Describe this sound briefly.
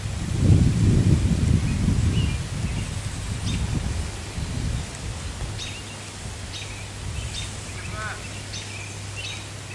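Scattered faint bird chirps over outdoor quiet.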